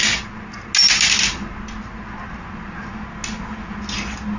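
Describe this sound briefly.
Small metal parts of a minibike fuel valve clicking and clinking as it is taken apart with a screwdriver and its screws, clip and lever plate are set down on a wooden table.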